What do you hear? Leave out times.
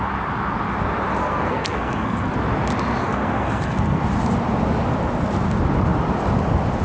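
Wind buffeting the camera microphone.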